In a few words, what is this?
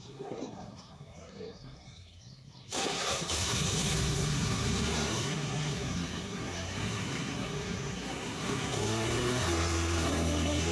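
grinder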